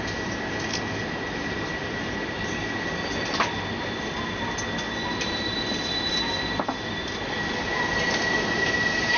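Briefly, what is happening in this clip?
Running noise heard inside a passenger car of an E2 series Shinkansen: a steady, dense rumble of the train moving over the track.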